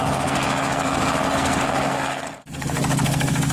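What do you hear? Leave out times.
Robinson R44 helicopter running in flight and hover, the rotor beat and six-cylinder piston engine steady.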